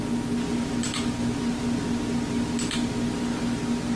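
Two faint clicks from a computer mouse or keys, about a second in and again nearly two seconds later, over a steady low hum.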